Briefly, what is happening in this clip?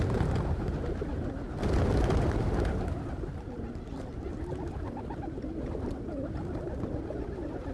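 A large colony of pigeons cooing continuously. Rushes of flapping wings cut through it.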